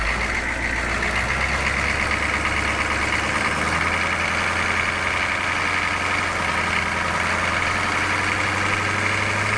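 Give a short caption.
Humvee's turbocharged 6.5-litre diesel V8 under way and accelerating, its engine note climbing steadily. The sound is cut together from several short clips that change abruptly.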